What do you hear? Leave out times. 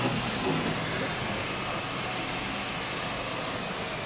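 Industrial sludge vacuum unit, used to suck coolant and sludge out of a CNC machine's sump, running steadily with a rushing hiss over a low motor hum.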